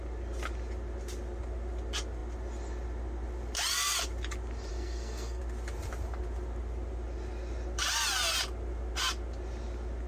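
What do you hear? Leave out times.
Snap-on CT761A 14.4-volt 3/8-inch cordless impact wrench run unloaded in about eleven short trigger bursts of varying length. Its motor and gears whine as they spin up and wind down.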